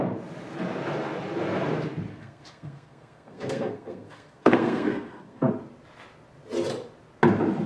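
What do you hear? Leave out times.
A plywood panel being handled on a plywood workbench: sharp wooden knocks as it is set down.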